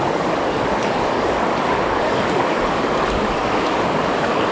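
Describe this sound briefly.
Creek water running over a shallow riffle: a steady, even rush.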